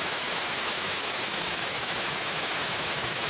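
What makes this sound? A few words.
rain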